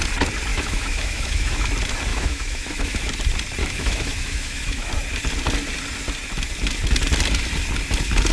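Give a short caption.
Mountain bike riding fast down dirt singletrack, heard from a camera mounted on the rider: wind rumbling on the microphone over tyre noise on dirt and roots. Frequent knocks and rattles come from the bike over bumps.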